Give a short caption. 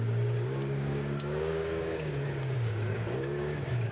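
Polaris RZR side-by-side's engine heard from on board, its pitch rising and falling several times as the throttle is worked over rough ground, with a few sharp clicks over it.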